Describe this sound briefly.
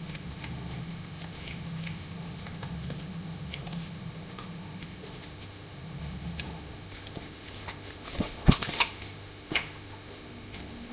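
Beagle eating from a plate, with many faint wet chewing and licking clicks.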